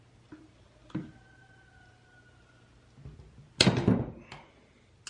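Needle-nose pliers working a fuel line loose from a chainsaw's fuel tank. A light click about a second in is followed by a short metallic ring, then a louder clatter of tool on plastic and metal parts comes past halfway, and a sharp click comes near the end.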